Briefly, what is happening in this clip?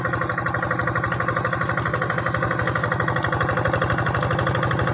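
Quick G600 two-wheel hand tractor's single-cylinder diesel engine running steadily while it ploughs a flooded rice paddy. It grows gradually louder as the tractor comes closer.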